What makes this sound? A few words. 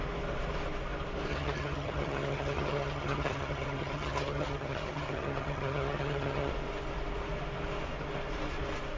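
tractor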